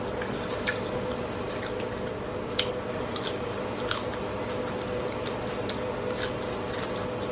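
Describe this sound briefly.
A person chewing food close to the microphone: scattered short, sharp mouth clicks and smacks over a steady low hum.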